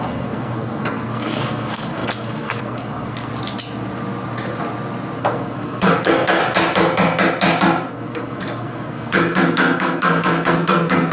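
Hammer tapping on metal: a few scattered taps, then two quick runs of light strokes at about six a second, the last run stopping about a second before the end. The tapping is done while fitting a diesel fuel strainer sock to the pickup and sending unit of a fuel tank.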